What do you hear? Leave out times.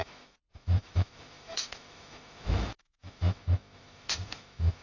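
Irregular knocks, thuds and sharp clicks of hands handling air spring parts: a metal end plate and the air fitting on the bellows' top plate.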